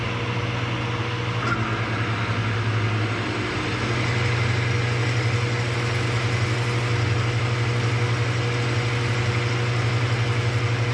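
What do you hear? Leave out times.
Vertical milling machine spindle turning a 1-inch four-flute end mill at about 1000 rpm, cutting a stud boss on an aluminium casting with a little cutting oil: a steady, even running-and-cutting noise with no tool chatter.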